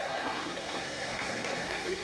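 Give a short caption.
Several players' voices talking and calling over one another, no one voice clear, with a light hiss of background noise.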